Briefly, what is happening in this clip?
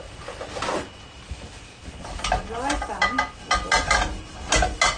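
Metal cooking pots and pans being shifted on a gas hob's grates.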